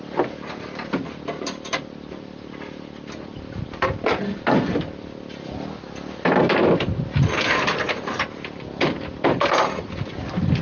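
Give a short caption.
Handsaw cutting across a wooden floor plank.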